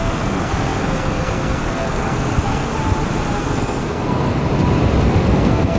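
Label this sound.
waterfall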